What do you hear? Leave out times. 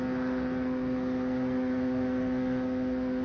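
Brushless electric motor and pusher propeller of a Mini Talon RC plane droning at a steady pitch in cruise, over a faint hiss of airflow.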